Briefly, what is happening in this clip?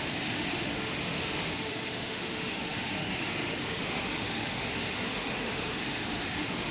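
Steady drone of a running PVC-insulated cable extrusion line and its factory machinery, even noise with a few steady hum tones underneath.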